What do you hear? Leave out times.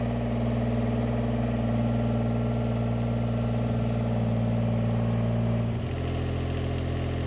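Yanmar mini excavator's diesel engine running steadily at idle.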